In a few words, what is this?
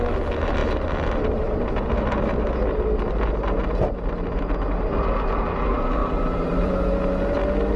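car engine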